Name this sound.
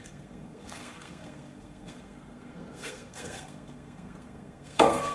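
pouring water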